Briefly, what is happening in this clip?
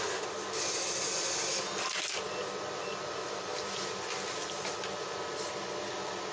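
Flavia pack coffee vending machine brewing a cup.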